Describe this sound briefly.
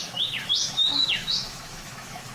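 Steady trickle of shallow water.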